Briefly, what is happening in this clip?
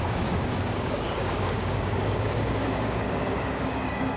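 Irish Rail 071 class diesel locomotive passing close by at the head of a short engineering train, its EMD two-stroke V12 diesel drumming low. The wagons' wheels follow, clattering over the rail joints with a thin high squeal.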